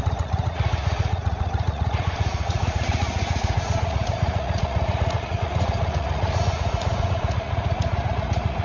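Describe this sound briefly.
Indian Thunder Stroke 116 air-cooled V-twin of a 2020 Indian Chieftain Darkhorse, idling steadily.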